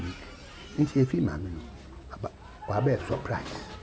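Domestic chickens clucking in the background under a man's talking.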